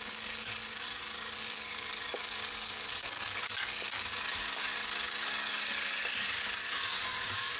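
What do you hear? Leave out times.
K'nex ball machine revolving.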